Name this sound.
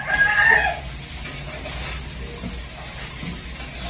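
rooster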